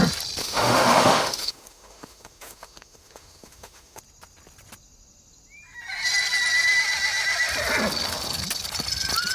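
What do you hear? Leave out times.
A horse whinnying and neighing in loud, repeated calls.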